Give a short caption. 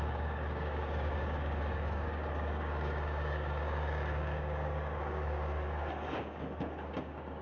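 Farm tractor's diesel engine running steadily and loud, close by.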